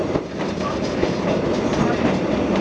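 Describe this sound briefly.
Replica Pacific Electric Red Car streetcar running along the track, heard from the front of the car: a steady rumble with the wheels clicking over rail joints now and then.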